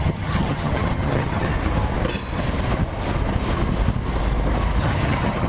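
Covered hopper cars of a freight train rolling past: a steady rumble of steel wheels on the rails with scattered clicks, and a brief high wheel squeal about two seconds in.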